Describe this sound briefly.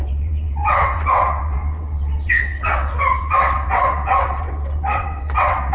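A dog barking in four quick runs of several barks each, over a steady low hum.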